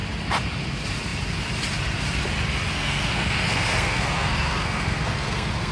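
Wind buffeting the microphone, a steady low rumble, with one sharp click about half a second in.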